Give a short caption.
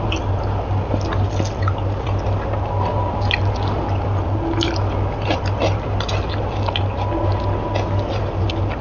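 Close-miked chewing of a rice meal eaten by hand, with scattered soft crunches and wet mouth clicks. A steady low hum runs underneath.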